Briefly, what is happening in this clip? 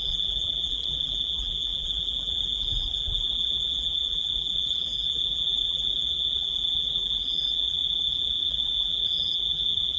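Crickets trilling in one steady, continuous high-pitched note.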